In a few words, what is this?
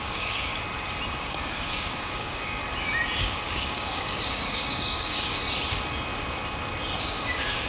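birds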